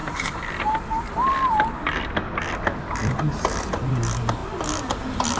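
Light, scattered clicks and knocks of hand tools being handled in a workshop, with a faint wavering high tone about half a second in.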